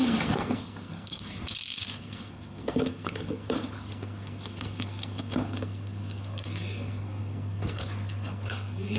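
Cardboard shipping case being handled and slid on a tiled floor. A brief scrape about two seconds in, then a few scattered light clicks and taps over a steady low hum.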